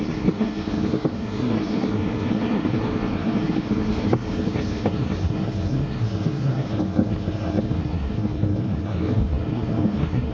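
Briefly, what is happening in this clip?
Railway carriage running along the track, heard from aboard: a steady rumble of wheels on rail with frequent clicks and knocks over joints and pointwork.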